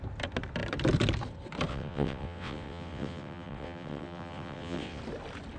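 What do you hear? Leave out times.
Wind and water against a sit-on-top fishing kayak.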